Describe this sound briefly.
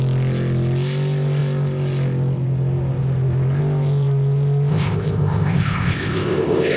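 Jet sprint boat's racing engine running at high revs, its pitch dipping and climbing back again several times as the throttle is lifted and reapplied.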